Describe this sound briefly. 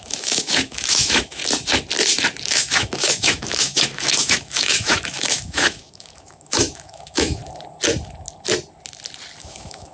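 Thick slime with foam beads mixed in, squeezed and kneaded by hand.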